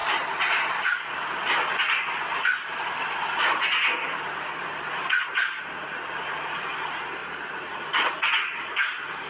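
Semi-trailer truck rolling slowly past close by: a steady noise of the moving truck, broken by short sharp bursts that come in clusters several times.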